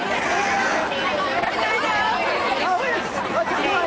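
Several people talking and calling out over one another, a continuous chatter of overlapping voices with no single clear speaker.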